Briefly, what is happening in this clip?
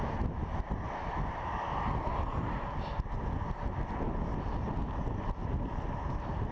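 Wind buffeting a bicycle handlebar-mounted GoPro Hero 3 action camera's microphone while riding, mixed with tyre and road noise: a steady, loud rushing noise.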